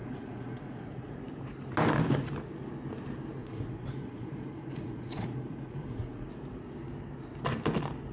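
Kitchen items being handled around a sandwich press and a plastic container: two short clattering knocks, one about one and a half seconds in and a softer one near the end, over a low steady hum.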